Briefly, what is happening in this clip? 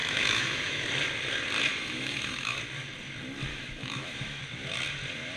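Motocross bike engine racing, revving up and easing off again and again as the throttle opens and closes, under a loud rushing hiss.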